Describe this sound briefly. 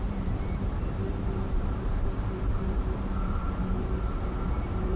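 Crickets chirring in a steady high-pitched trill.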